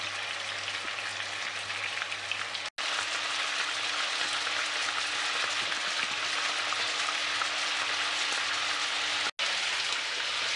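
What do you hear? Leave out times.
Minced-beef köfte frying in hot oil in a pan.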